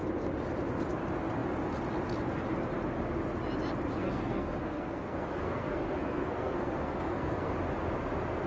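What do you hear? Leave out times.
Steady cabin noise of a Boeing 747-8 in cruise: an even rush of airflow and engine noise.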